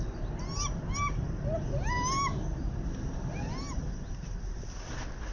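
White-handed gibbon hooting: about five short whooping calls that each rise in pitch, the longest a little before two and a half seconds in and the last at about four seconds.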